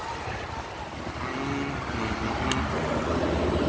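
Engine and road noise from a vehicle riding through town traffic, a steady low rumble that grows slowly louder, with a faint voice in the middle.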